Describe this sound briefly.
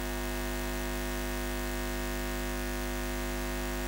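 A faint, steady low hum made of several fixed tones.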